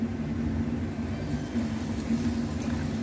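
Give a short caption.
Steady low mechanical hum from a kitchen appliance, with a few faint light clicks from wooden chopsticks handling breaded chicken against the pan and bowl.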